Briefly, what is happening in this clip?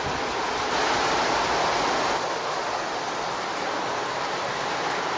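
Lionel postwar O-gauge toy trains running on three-rail tinplate track.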